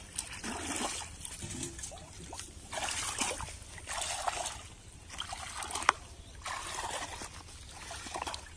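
Splashing and sloshing of shallow water as a person wades, one swish with each step, about once a second. A single sharp click sounds about six seconds in.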